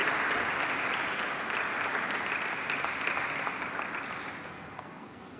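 Audience applauding, the clapping fading away over the last two seconds or so.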